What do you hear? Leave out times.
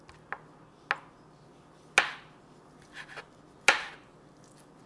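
Chef's knife slicing boiled pork belly and knocking down onto a bamboo cutting board: irregular sharp taps, some single and some in quick runs of three or four.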